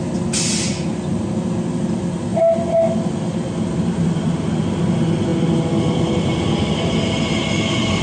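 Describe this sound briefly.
Elizabeth line Class 345 electric multiple unit passing close along a station platform, its running noise building steadily to a loud, even rumble.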